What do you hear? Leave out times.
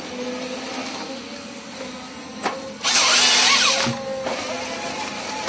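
Excavator engine and hydraulics running with a steady hum while the Log Max 7000 harvester head feeds a pine stem.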